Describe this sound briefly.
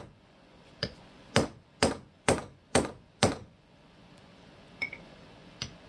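Claw hammer striking a steel punch set against the stator of an antique Westinghouse fan motor, beating the tight stator out of its housing a little at a time around its rim.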